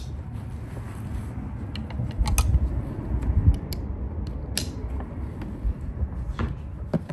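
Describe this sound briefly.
Buckles on a dog harness clicking and its straps rustling as the harness is fastened and adjusted: a string of sharp clicks throughout.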